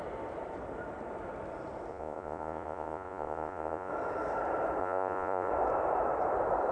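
Jet airliner engines: a steady rushing noise with a faint high whine, growing louder from about halfway through as the aircraft nears.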